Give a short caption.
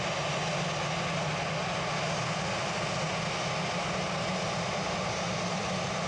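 Jet engines of an Airbus A320-family airliner running at low taxi power as it rolls past close by: a loud, steady whine and rush that does not change.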